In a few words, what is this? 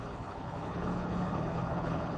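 truck engine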